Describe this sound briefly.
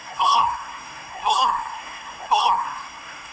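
Barbet calling.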